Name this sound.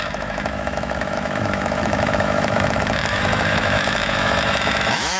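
RC car engine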